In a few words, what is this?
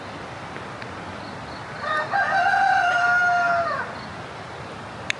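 rooster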